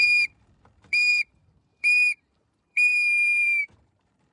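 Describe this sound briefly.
A whistle blown as a start-sequence countdown.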